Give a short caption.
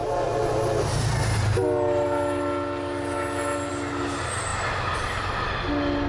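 Amtrak diesel locomotive horns sounding a series of long chord blasts over the low rumble of the trains.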